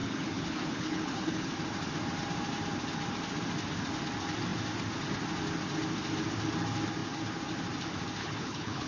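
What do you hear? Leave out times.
Offset printing presses running.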